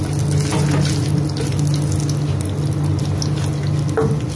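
Whole spices (cumin seeds, bay leaves, cinnamon and cloves) sizzling in hot oil in a non-stick pan as a wooden spatula stirs them, over a steady low hum. A sharp click comes about four seconds in.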